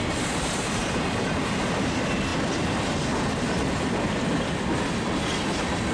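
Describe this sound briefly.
Freight cars of a long CSX manifest train (tank cars, boxcars and covered hoppers) rolling steadily past, steel wheels running on the rails.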